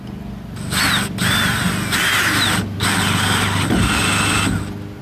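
Cordless drill/driver driving a screw into the flag holder's bracket, running in three short spurts with brief pauses between them, and a sharp knock about three and a half seconds in.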